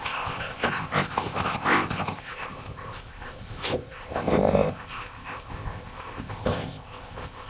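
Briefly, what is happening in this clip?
A stocky bully-breed dog panting and snuffling in short irregular breaths.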